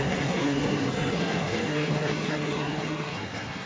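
PKP ET22 electric locomotive moving slowly while shunting: an electric hum of several pitches that step up and down, over the rumble of its wheels on the rails. The sound grows slowly quieter.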